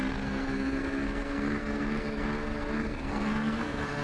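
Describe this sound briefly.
KTM 450 EXC supermoto's single-cylinder four-stroke engine pulling hard while the bike is ridden.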